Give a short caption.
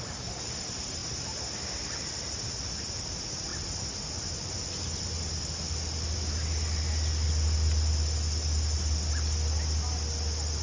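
Insects trilling in a steady high-pitched chorus.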